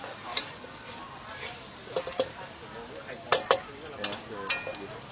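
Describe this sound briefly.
Fried rice sizzling in a hot wok while it is stirred.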